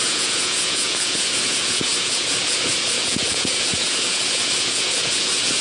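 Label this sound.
insects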